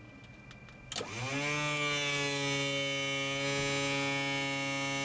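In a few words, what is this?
fuel pump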